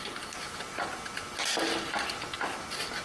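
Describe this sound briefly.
Hand nut driver loosening the nut that bolts the ballast into a sheet-metal fluorescent light fixture: irregular small metallic clicks and scrapes, with a few sharper clicks.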